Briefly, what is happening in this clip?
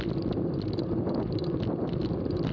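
Wind rushing over a bike-mounted action camera and road-bike tyres rolling on a concrete road at racing speed, a steady hum with scattered clicks and knocks throughout.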